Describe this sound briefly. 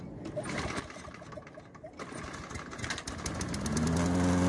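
A Toro Recycler push mower's Briggs & Stratton 190cc single-cylinder engine is pull-started cold on fresh oil. After two sharp clicks and some rattling of the handle and cord.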